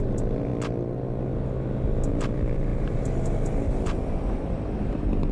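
Small automatic scooter's engine running under way, with steady road and wind rumble. A backing beat runs over it: a sharp snare-like hit about every second and a half, with lighter ticks between.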